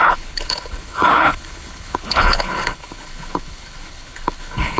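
Underwater handling and movement noise from a freediver on a dive line: several short muffled swishes of moving water, about a second apart, with a few sharp clicks between them.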